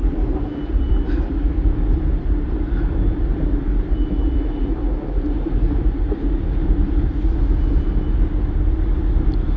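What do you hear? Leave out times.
Steady low rumble of a moving vehicle.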